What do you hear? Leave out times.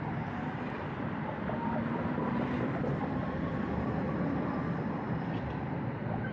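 Steady city traffic rumble.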